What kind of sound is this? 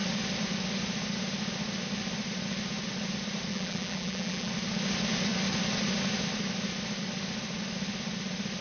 18 Long Drum Roll
A 60-second long drum roll, taken by Bobby Morganstein Productions. Take the plunge.
Sound ID is: 564206
Drum-Roll, drum, Bobby, 564206, drums, long, kick, 60-second, percussion, roll, snare, Morganstein